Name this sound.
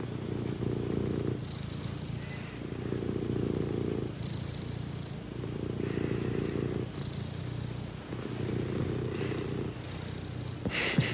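cat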